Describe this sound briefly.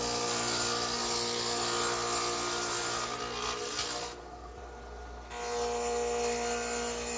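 Radial arm saw with a stacked dado head cutter, its motor humming steadily while it makes repeated passes through clamped wooden leg blanks, cutting rabbets and dados. Each pass is a loud cut over the hum: three long cuts and a couple of short ones.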